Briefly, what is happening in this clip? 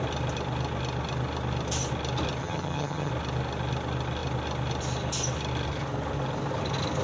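Nissan Diesel city bus's diesel engine heard from the cabin floor.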